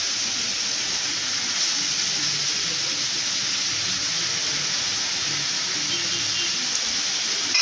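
Steady sizzling of shredded carrot and onion frying in oil in a pan.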